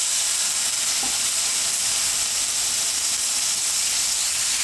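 Pork belly slices sizzling steadily on a hot ridged stainless-steel grill pan, an even frying hiss.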